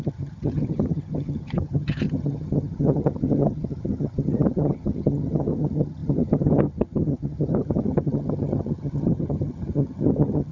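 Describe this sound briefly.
Low, uneven wind rumble on the microphone.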